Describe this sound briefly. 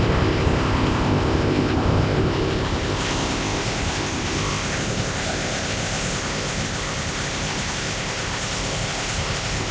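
Water pouring through a rectangular opening in a tunnel wall as a small waterfall: a loud, steady rush of falling water.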